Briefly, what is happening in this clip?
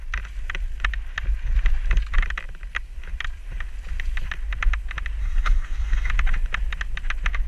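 Mountain bike descending rough woodland singletrack: tyres crunching and rattling over dirt and loose stones, with a heavy, steady rumble of wind buffeting the camera microphone.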